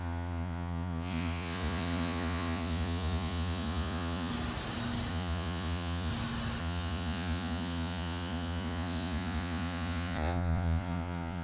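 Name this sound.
truck engine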